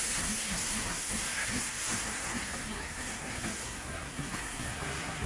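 Steam hissing from a Hunslet Austerity 0-6-0 saddle-tank locomotive as it pulls a train away, the hiss fading as the carriages roll past, over the rumble and irregular knocks of wheels on the rails.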